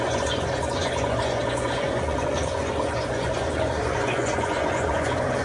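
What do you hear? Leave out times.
Aquarium water trickling and bubbling steadily over a low steady hum, with scattered small drips and pops.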